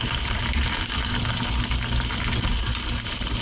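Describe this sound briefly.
Breaded catfish fillets frying in hot oil in a saucepan, now golden brown and done: a steady sizzle with frequent sharp pops and clicks as the pieces are lifted out with metal tongs.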